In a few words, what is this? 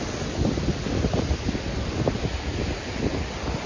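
ocean waves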